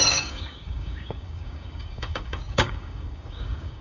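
Steel throwing knives clinking together with a bright, ringing metal clang just after the start. About two and a half seconds in comes a single sharp impact as a thrown knife strikes the tree trunk.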